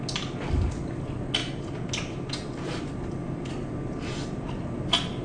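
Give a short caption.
Eating sounds of seasoned fried chicken: bites, chewing, and wet lip smacks and finger licks. They come as sharp, irregular clicks, a few of them much louder.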